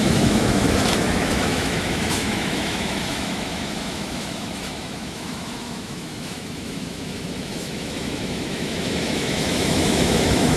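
Heavy surf breaking on a sandy beach: a rushing wash of waves that eases off around the middle and builds again near the end.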